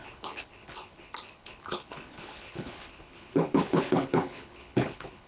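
Barbecue sauce being shaken and squeezed from its bottle into a glass measuring cup: light handling clicks, then a quick run of about six sharp knocks a little past the middle and one more shortly after.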